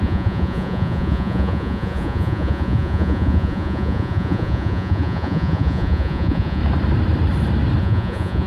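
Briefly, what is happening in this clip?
Steady road and engine noise heard from inside a moving car's cabin, mostly low rumble.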